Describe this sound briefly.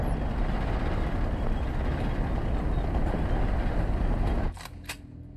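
A few sharp cracks like gunshots.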